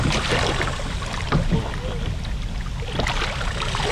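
Small waves slapping and splashing against a kayak's hull and lapping on a rocky shore, in a string of irregular little splashes, with a low wind rumble on the microphone.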